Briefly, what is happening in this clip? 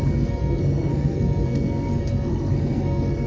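Steady cabin noise of a passenger jet in flight, heard from inside: an even rumble with a few constant humming tones over it.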